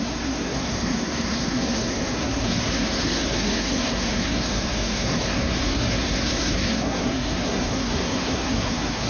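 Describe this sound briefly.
MIG welding arc: a steady crackling hiss as wire-feed welds are run on the steel bucket, broken by a few abrupt cuts where the sound briefly changes.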